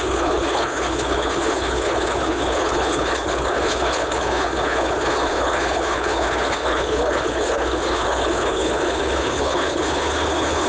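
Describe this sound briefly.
Borewell drilling rig running steadily under load: a deep engine drone under a broad rattling hiss as the drill bores and blows rock chips and water out of the hole.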